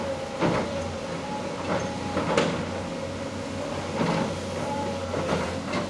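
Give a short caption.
Tracked excavator's diesel engine running with a steady whine, while irregular metallic clanks and knocks from its steel tracks and undercarriage come as it slews and travels over rubble.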